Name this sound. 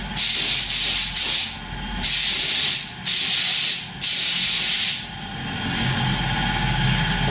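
spray gun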